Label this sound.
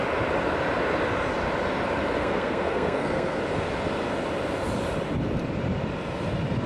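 jet engine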